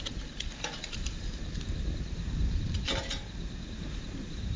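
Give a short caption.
Metal tongs clinking against a small camp frying pan as food is placed and moved in it: a few scattered clinks.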